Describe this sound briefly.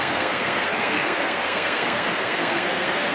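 Steady, even hiss of background noise.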